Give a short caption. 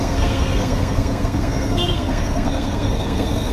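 Belt-driven single-piston air compressor pump, driven by a 0.5 hp single-phase Crompton electric motor, running with a steady, fast, even chugging.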